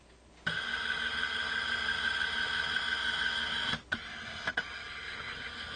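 Small electric motor whirring in stretches with a click at each start and stop, typical of a camcorder's zoom motor heard through the built-in microphone. It starts up under a second in, runs at a lower level from about four seconds in, and stops just before the end.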